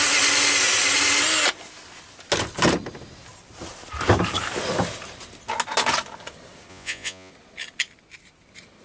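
Cordless drill running an M8 × 1.25 combination drill-tap bit in 3 mm aluminium angle for under two seconds, cutting a thread, then cutting off suddenly. Knocks, a scrape and light metallic clinks follow as the drill is put down and the aluminium angle is handled.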